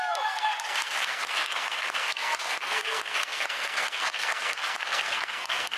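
Audience applauding with dense, rapid clapping, and a few high calls from the crowd just at the start and again at the very end.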